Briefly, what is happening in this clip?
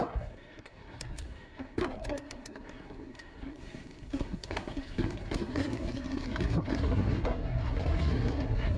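Mountain bike riding down a dry dirt singletrack: tyres on loose dirt and rock, with sharp clicks and rattles from the bike.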